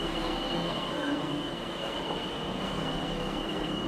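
Disney Skyliner gondola station machinery running: a steady mechanical rumble with a constant high-pitched whine as the cabins move through the station.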